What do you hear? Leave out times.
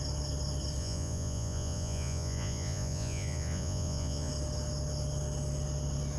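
Insects chirping steadily in high pulsing trains, over a low steady hum.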